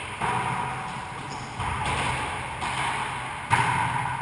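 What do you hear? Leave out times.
Wallyball rally.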